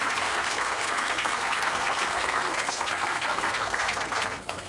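A crowd applauding, with many hands clapping together. The applause dies away near the end.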